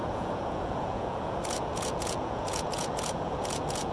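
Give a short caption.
DSLR shutter firing in quick bursts of two or three frames, about six bursts, each shot a sharp mechanical click. Underneath is a steady rushing noise.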